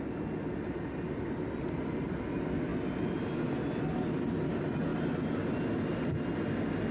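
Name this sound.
jet engine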